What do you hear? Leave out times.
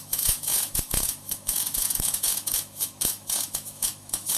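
MIG welding arc from a Cebora Snap-MIG welder, running a continuous bead on steel angle iron.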